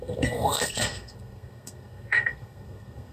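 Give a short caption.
Glassware and a bourbon bottle being handled while a shot is measured.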